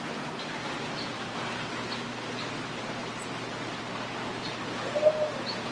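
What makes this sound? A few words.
bird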